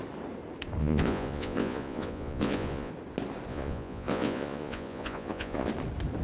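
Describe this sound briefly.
New Year fireworks going off in quick succession.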